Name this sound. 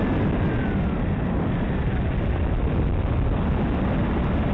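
model airplane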